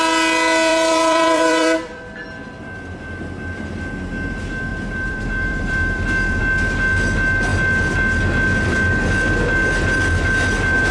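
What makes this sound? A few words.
train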